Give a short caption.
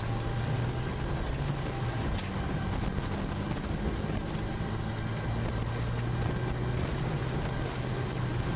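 1989 Toyota Celica GT4 rally car driven hard on a special stage, heard from inside the cabin: its turbocharged four-cylinder engine note climbs and drops again and again through gear changes and lifts, under loud, constant tyre and road noise.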